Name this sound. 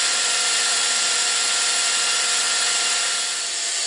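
drill press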